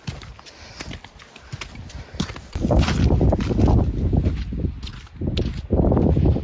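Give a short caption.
Footsteps crunching on an icy, snow-covered hill path.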